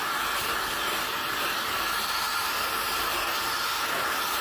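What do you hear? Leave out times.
Filter Queen Majestic vacuum cleaner running steadily, drawing air through its round dusting brush with a constant rushing hiss.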